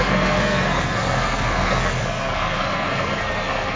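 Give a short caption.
Mack E7 12-litre inline-six diesel of a 1993 Mack CH613 truck running as the truck drives slowly at low speed.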